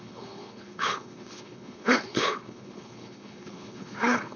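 Newborn baby's short breathy noises: one about a second in, a quick pair just after two seconds, and one more past four seconds.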